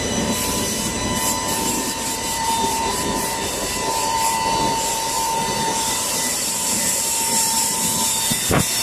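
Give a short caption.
Reignmac RMD6025M double-end tenoner running: a steady whine from its spindle motors and a hiss as a buckle wallboard panel feeds through the cutters.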